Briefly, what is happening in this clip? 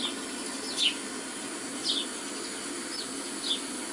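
Sparrows chirping from a bird video playing on a TV.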